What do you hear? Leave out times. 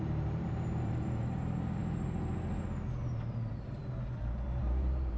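Freightliner Classic XL semi truck's 12.7-litre Detroit Diesel engine pulling under load, with a high turbo whistle climbing slowly in pitch.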